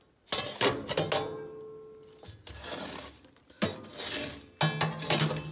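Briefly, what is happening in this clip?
A tool scraping and clanking against the cast-iron firebox and grate of a wood stove, knocking ash down through the grate into the ash pan. It is a run of about half a dozen sharp clinks and scrapes, two of them ringing briefly.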